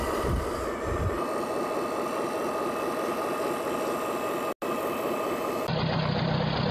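Steady engine-like running sound, which turns louder and deeper about five and a half seconds in.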